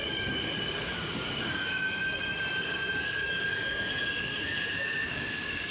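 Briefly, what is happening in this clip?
A regional passenger train of locomotive-hauled coaches rolls in close by and slows, its wheels squealing with several high, wavering tones over the rumble of the wheels.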